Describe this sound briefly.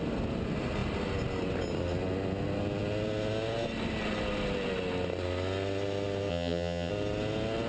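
Rotax Max 125 cc single-cylinder two-stroke kart engine at racing speed, its pitch falling as it slows for corners and climbing again as it accelerates out, several times over.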